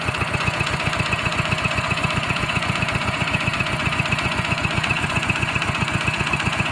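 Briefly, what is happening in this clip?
Kubota walking tractor's single-cylinder diesel engine running hard under load as its wheels spin in soft soil.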